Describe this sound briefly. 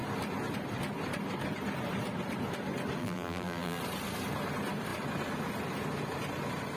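Tractor engine running steadily as the tractor drives along, heard from the driver's seat.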